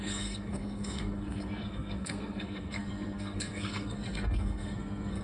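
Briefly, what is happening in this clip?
Close-up eating sounds: a person chewing and biting food taken with chopsticks, heard as scattered soft clicks and smacks over a steady low hum.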